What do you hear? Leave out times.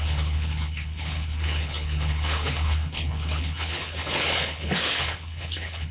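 Small scissors snipping through a thin paper napkin, a series of faint soft cuts over a low steady hum.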